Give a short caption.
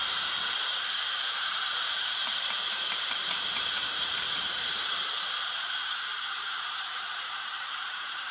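Air hissing steadily out of a logging cart tire through the open valve stem, its valve core unscrewed, as the tire deflates.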